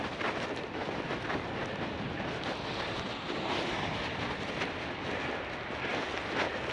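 Bicycle tyres rolling over fresh snow: a steady rushing noise with frequent short crunches and rattles, mixed with wind buffeting the microphone.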